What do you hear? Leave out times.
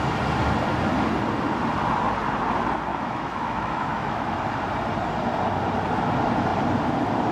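Steady road traffic noise, with cars passing one after another in slow swells.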